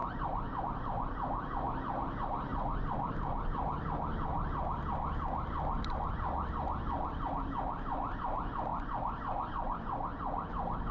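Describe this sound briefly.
Ambulance siren sounding on a response.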